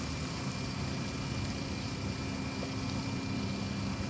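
Boat motor running steadily: a low hum with a faint steady high tone above it, its pitch shifting slightly near the end.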